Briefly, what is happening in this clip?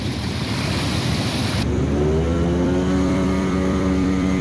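Traffic noise on a flooded road: motorcycles, auto-rickshaws and cars running through standing water under a steady low drone.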